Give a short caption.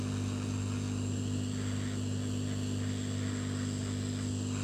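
Hot air rework gun blowing steadily to dry a washed circuit board: a steady blower hum with a hiss of air.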